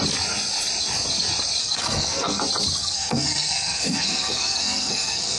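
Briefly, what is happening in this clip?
Night chorus of crickets and other insects, a steady high chirring, with scattered knocks and bumps.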